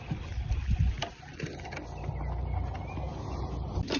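Baitcasting reel being cranked to bring in line, a steady low whirr that sets in a little over a second in, after a sharp click at the start and a few light knocks.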